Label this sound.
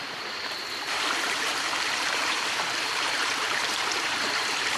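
stream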